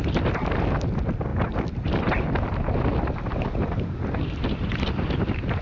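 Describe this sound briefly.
Motor scooter riding on wet roads: a low engine drone under gusty wind rumble on the microphone.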